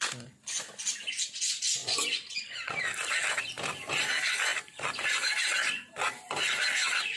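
Steel spatula scraping and spreading spices frying in oil across an iron tawa, with the oil sizzling. The scraping comes in repeated strokes that grow busier from about two and a half seconds in.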